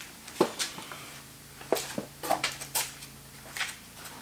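A handful of scattered knocks and light thumps as a car seat is carried and worked into a pickup truck's cab, over a faint steady hum.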